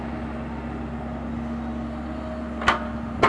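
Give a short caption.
Sumitomo hydraulic excavator's diesel engine running steadily while it digs, with sharp metallic clanks from the bucket and boom linkage.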